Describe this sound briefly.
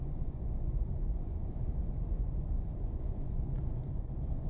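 Steady low rumble of engine and tyre noise inside a Jeep Cherokee XJ's cabin, driving on a snow-covered highway, with a few faint ticks scattered through it.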